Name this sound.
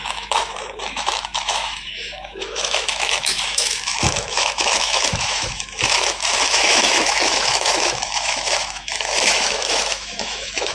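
plastic bag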